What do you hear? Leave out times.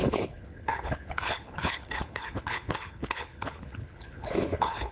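Close-up eating sounds.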